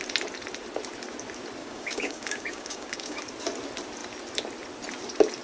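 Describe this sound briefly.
One-week-old Pekin, Rouen and Swedish Black ducklings peeping faintly off and on in short chirps, with small clicks from their bills at the feeder and waterer.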